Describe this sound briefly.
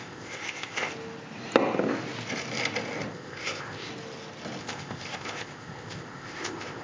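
Hands working moss onto the eaves of a wooden dollhouse: scattered rustles, light knocks and taps against the wood.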